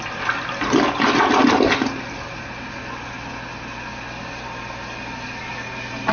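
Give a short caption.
A vintage toilet, which the owner takes for a Kilgore, being flushed.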